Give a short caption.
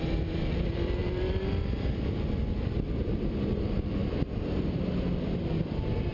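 Motorcycle engine heard from the bike itself, its pitch rising several times as it accelerates and dropping as it slows for the bends, over a steady rush of wind noise on the microphone.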